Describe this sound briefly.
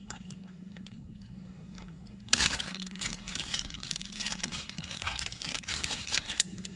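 A plastic zipper bag crinkling and rustling as it is handled.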